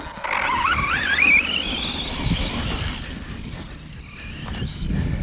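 Brushless electric RC truck's motor whining under throttle, its pitch climbing steadily for about two and a half seconds as the truck accelerates, then fading away. A sharp click comes just before the whine.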